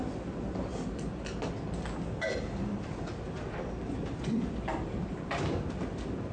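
Chalk tapping and scraping on a blackboard as Chinese characters are written, heard as scattered short taps and knocks; the sharpest knock comes about two seconds in.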